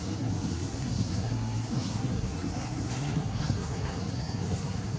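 A motor vehicle engine running steadily: a low, even rumble.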